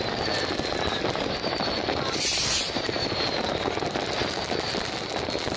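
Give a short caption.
Dense New Year's Eve fireworks: a continuous din of many rockets and firecrackers bursting at once, crackling throughout.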